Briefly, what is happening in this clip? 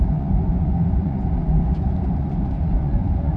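Jet airliner cabin noise while taxiing: a steady, even drone of the engines at low power and the airframe, heard through the fuselage.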